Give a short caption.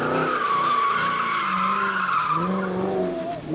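Chevrolet Camaro doing donuts on wet pavement: the engine revs up and down again and again as the rear tires spin.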